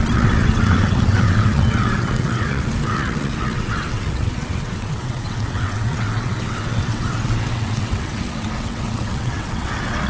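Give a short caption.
Jeep Wrangler's engine running at low speed as it drives slowly across grass, a steady low hum that swells and eases.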